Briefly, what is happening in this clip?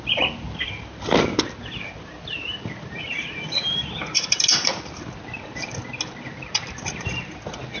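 Scattered metal clicks and clinks of a box-end wrench and wheel cylinder bolts being handled against the brake backing plate.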